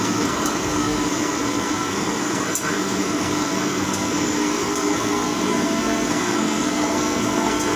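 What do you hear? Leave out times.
Tower crane heard from inside its operator cab: a steady mechanical hum with a steady whine over it while the hoist lowers a concrete bucket, with a few faint ticks.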